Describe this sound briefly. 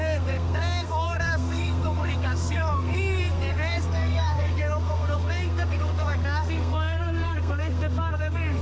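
Loud, steady drone of a Cessna 172 Skyhawk's piston engine and propeller, heard inside the cabin in flight.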